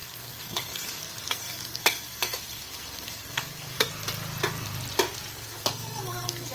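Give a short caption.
Chopped garlic, onion, ginger and tomato sautéing in hot oil in a pan.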